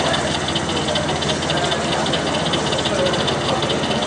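Model train running on an exhibition layout: a steady, fast pulsing over a low hum, with a murmur of voices in the hall behind it.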